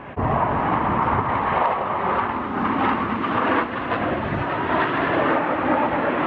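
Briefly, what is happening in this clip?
Blue Angels F/A-18 Super Hornet jets flying overhead in formation: loud, steady jet engine noise.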